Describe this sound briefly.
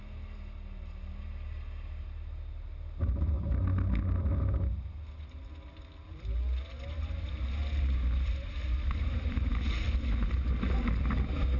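Jeep Wrangler JK's engine pulling the vehicle up a muddy trail.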